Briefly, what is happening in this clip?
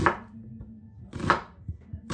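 Chef's knife slicing a raw white onion into wedges on a wooden cutting board: about eight separate cuts at an uneven pace.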